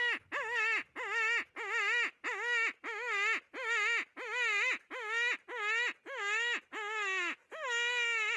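Predator call for coyotes sounding a series of short, wavering, crying calls, each falling off in pitch at its end, repeated about one and a half to two times a second.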